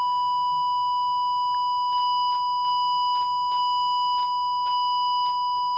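Steady 1 kHz square-wave test tone, buzzy with its overtones, played through the AWA Radiola 528MA's valve audio amplifier, with a faint hum beneath. From about two seconds in, faint irregular crackles come through as the tone control is turned to its high end; this tone control is faulty, hopping in resistance and causing instability in the amplifier.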